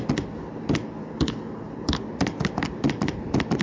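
Calculator keys pressed in quick, irregular succession: a string of sharp plastic clicks, several a second, as a sum is punched in.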